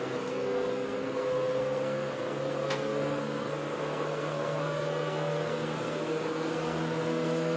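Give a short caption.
Interior noise of a commuter electric train car under way: the traction motors whine in several tones that climb slowly in pitch as the train gathers speed, over a steady running rumble.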